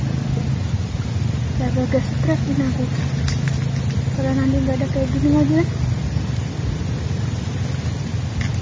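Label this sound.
voice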